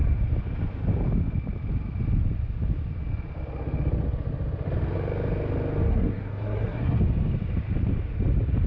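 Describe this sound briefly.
Motorcycle engine running while riding, with wind buffeting the microphone in a steady low rumble.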